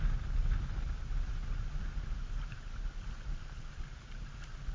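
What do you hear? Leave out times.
Low, gusty rumble of wind buffeting the action camera's microphone, with water lapping along the aluminum boat hull.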